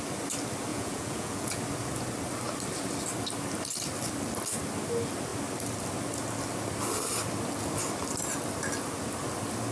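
A person eating instant noodles: a few sharp clinks of a metal fork against a glass plate, with noodles slurped and chewed in between.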